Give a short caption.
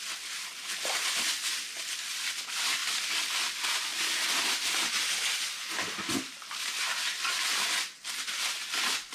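Bubble wrap and a plastic bag crinkling and rustling in the hands as they are unwrapped from a metal router base. The crackling is irregular, in uneven handfuls.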